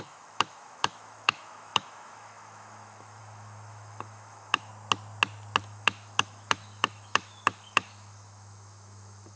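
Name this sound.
knife battoning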